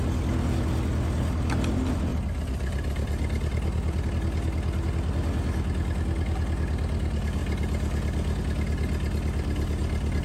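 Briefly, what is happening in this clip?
Ford 8N tractor's four-cylinder engine running steadily under way, heard from the driver's seat, with an even low pulse from its firing.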